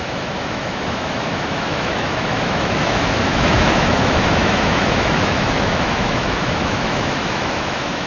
Sands lookout point under a waning crescent moon. The waves were around three feet with regular sets.